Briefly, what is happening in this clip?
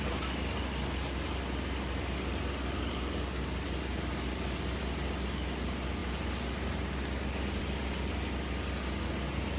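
A mowing machine's engine running steadily at constant speed, a loud, even low drone.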